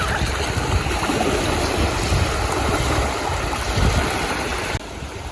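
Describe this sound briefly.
Small waves washing up on a sandy shore, with splashing from a toddler's feet wading through the shallows.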